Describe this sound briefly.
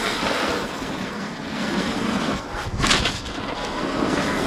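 A mountain bike riding down a trail at speed: wind rushing over the microphone and tyres rolling on the dirt, with scattered knocks and rattles from the bike.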